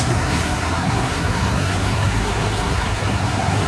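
Steady low road and engine rumble inside a car's cabin, driving on a dirt road, with a brief knock just after the start.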